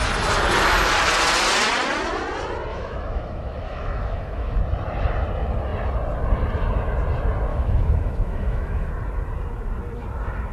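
Small gas turbine of a CARF Models Mephisto RC jet passing close by: a rush of jet noise with a high whine rising in pitch, loudest about a half to one and a half seconds in. It then settles to a steadier, fainter turbine hiss as the jet moves away.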